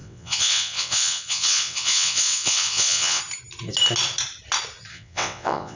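Repeated sharp metal knocks at uneven spacing as a monoblock water-pump motor's rotor shaft is struck end-down against the pump casing to knock a small ball bearing off it without a puller. The bearing is being removed because it is noisy and faulty.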